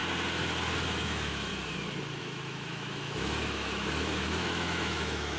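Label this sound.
scooter engine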